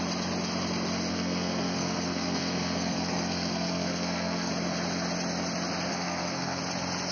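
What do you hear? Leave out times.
Tractor-driven multicrop thresher running steadily: the Farmtrac tractor's diesel engine holds a steady hum under the dense, even mechanical rush of the threshing machine.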